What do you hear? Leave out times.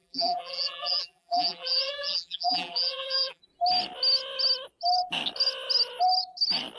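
Bird-call recording of greater painted-snipe (nhát hoa) and chàng nghịch calls mixed together.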